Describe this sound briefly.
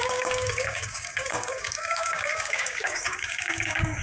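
A serving utensil stirring, scraping and clinking against an aluminium pot of soup as it is dished into a bowl.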